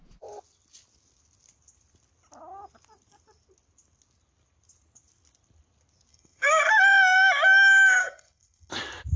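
Rooster crowing once, a loud cock-a-doodle-doo lasting about a second and a half, with a few faint short clucks before it. A short rustle and low thump near the end.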